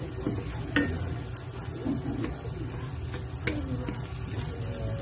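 Garlic and onion sizzling as they sauté in oil in a kawali (wok-style frying pan), stirred with a spatula that knocks sharply against the pan about a second in and again near four seconds.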